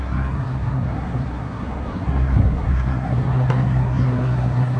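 Wind buffeting a camera's built-in microphone: a steady low rumble that grows louder about two seconds in. Two short sharp clicks stand out about three seconds in and just after.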